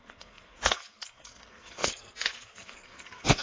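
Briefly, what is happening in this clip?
A rifle drill team handling drill rifles without spoken commands.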